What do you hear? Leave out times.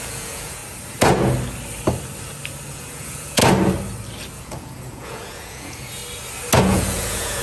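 Chinese cleaver chopping through king crab shell and meat onto a thick plastic cutting board.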